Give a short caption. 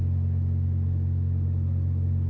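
Steady deep drone of a naval patrol vessel's engines and machinery heard on deck: a low hum on a few fixed pitches that holds unchanged.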